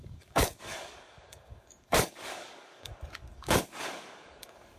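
Three shots from a Glock 29 10mm pistol, fired slowly about a second and a half apart, each a sharp report with a trailing echo.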